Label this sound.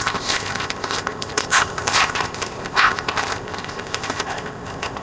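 foil wrapper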